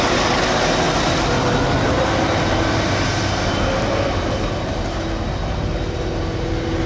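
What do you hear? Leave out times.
Heavy maize-harvest machinery running steadily.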